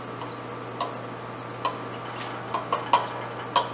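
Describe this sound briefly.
Metal spoon clinking against a ceramic bowl while stirring custard powder into milk.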